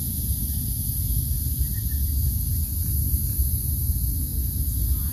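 Outdoor ambience: a low, fluctuating rumble on the microphone under a steady high hiss.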